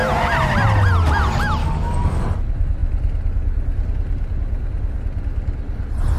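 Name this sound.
police siren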